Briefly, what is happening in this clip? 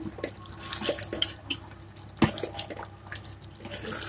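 A steel ladle stirring thin, simmering pepper gravy in a steel pot, mixing in freshly added ground pepper-and-spice powder: irregular sloshing swishes of liquid, with a few sharp clinks of the ladle against the pot.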